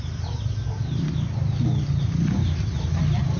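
Birds chirping: short high falling chirps repeated about two to three times a second, over a low rumbling noise that is loudest in the second half.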